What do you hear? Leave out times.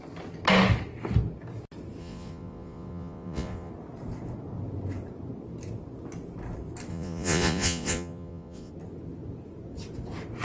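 Scattered plastic clicks and knocks from a Husqvarna combi can and a chainsaw being handled as the can's nozzle is pressed into the saw's tank and a tank cap is worked by hand.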